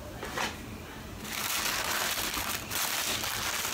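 Tissue paper crinkling and rustling as it is lifted and unfolded by hand, in uneven bursts from about one and a half seconds in, after a light tap about half a second in.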